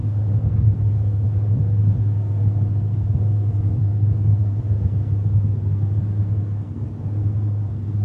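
Bass boat's outboard motor running at speed across the lake, a steady low drone. It cuts off abruptly near the end.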